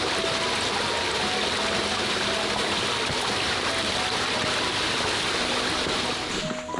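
Small rocky mountain stream running over and between stones, a steady rush of water that drops away near the end.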